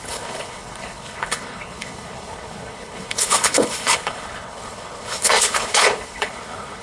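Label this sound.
clicks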